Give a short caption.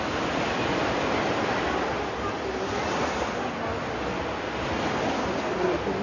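Small Black Sea waves washing onto a sandy beach: a steady wash of surf that swells now and then, with wind on the microphone.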